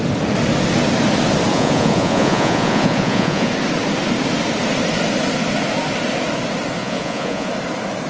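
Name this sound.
ocean wave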